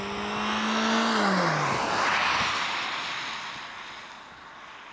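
A car passing by at speed: its engine note holds steady as it approaches, drops in pitch as it goes past about one and a half seconds in, and its tyre and road noise then fades away into the distance.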